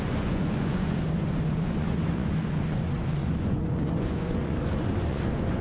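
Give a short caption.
Yamaha MT-09 three-cylinder motorcycle engine on the move, its note climbing several times as it pulls through the gears, over a steady rush of wind on the microphone.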